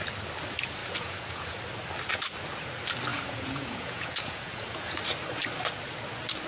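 Close-up mouth sounds of a person eating cooked fish with her fingers: wet lip smacks and chewing clicks at irregular intervals, the loudest about two seconds in, with fingers sucked clean near the end.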